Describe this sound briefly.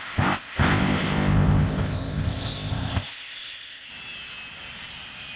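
AfterShock jet truck's jet engine.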